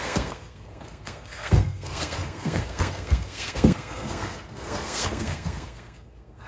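A large foam packing insert being lifted out of a cardboard box: foam scraping and rustling against the cardboard, with a few dull thumps, the loudest about one and a half and three and a half seconds in.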